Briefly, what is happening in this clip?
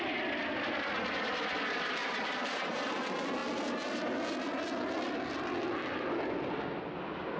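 Eurofighter Typhoon's twin jet engines, loud and continuous as the fighter manoeuvres overhead, with a hollow tone sweeping up and down in pitch as it moves.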